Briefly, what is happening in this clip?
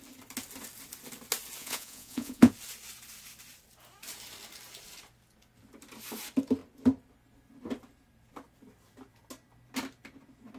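Packaging of a Panini Immaculate Collection box being handled and opened: the cardboard outer box slid off and the red metal tin and the card box inside set down and moved about. Scattered taps, knocks and rubbing.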